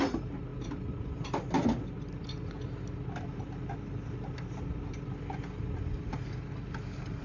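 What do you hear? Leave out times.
An engine running steadily at idle, with sharp metal clinks and clanks over it.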